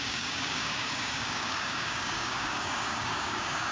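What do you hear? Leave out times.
English Electric Lightning's twin Rolls-Royce Avon turbojets running as the fighter taxis past: loud, steady jet noise with several high whining tones.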